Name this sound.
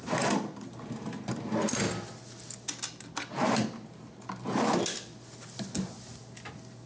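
drawer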